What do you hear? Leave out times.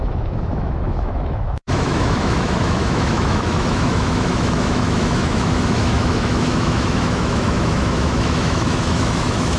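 John Deere STS combine harvesting at close range: a loud, steady mix of engine drone and threshing noise with a faint steady whine.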